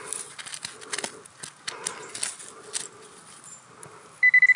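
Dry grass stalks crackling as a hand picks through them. Near the end, a metal detector gives a fast, high-pitched beeping that signals metal close by.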